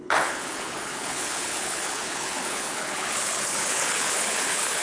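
A handheld gas torch lights with a sudden pop about a third of a second in, then burns with a steady loud hiss that grows a little stronger later on. The torch is heating a bar clamped in a vise.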